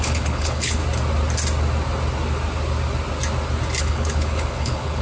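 A handful of light, sharp clicks and clinks of small objects being handled, spaced irregularly, over a steady low hum.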